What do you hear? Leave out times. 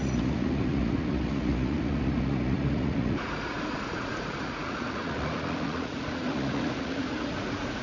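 Bus station traffic: bus engines running with a steady low hum over wet-road noise.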